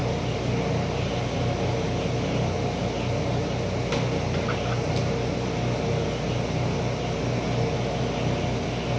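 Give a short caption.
Table saw motor running with a steady hum.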